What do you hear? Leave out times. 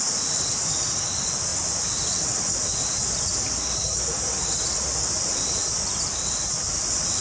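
Insect chorus.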